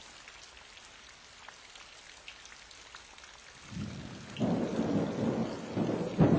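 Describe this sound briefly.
Thunder over steady rain.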